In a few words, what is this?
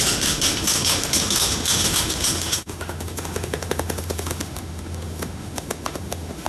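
claws on floor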